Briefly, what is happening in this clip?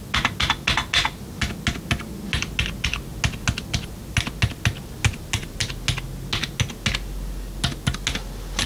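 Typing on a MonsGeek M1 aluminium-cased mechanical keyboard fitted with KTT Claret Smooth linear switches and transparent PBT keycaps: a steady stream of quick, soft keystrokes.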